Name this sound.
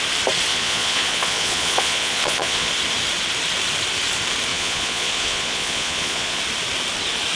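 frying meat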